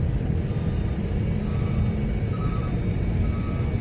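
Heavy truck engine running with a low, steady rumble, joined about a second in by a truck's reversing alarm beeping roughly once a second.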